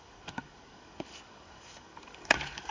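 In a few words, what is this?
axe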